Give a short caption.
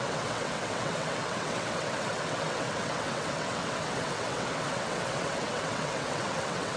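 Waterfall cascading down a rock face into a rocky stream.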